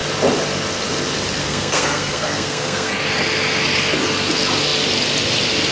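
Raw chicken strips sizzling and simmering in a nonstick frying pan as the meat gives off its water; the sizzle grows stronger about halfway through, with a couple of faint knocks early on.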